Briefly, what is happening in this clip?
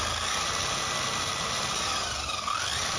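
Brushless motor and drivetrain of an HPI Jumpshot SC running on a 2S battery, wheels spinning free, with the stock 48-pitch pinion and spur gears whining. The pitch rises and falls several times with the throttle before dying away. After a sudden break the car runs again with a 32-pitch gear set, which is smoother.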